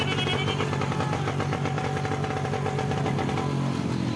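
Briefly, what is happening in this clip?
Royal Enfield motorcycles' single-cylinder engines running close by, loud and pulsing.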